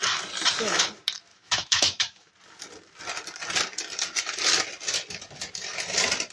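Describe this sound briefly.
Clear plastic bag of breakfast cereal crinkling and rustling as it is handled, in loud stretches, with scattered clicks and knocks.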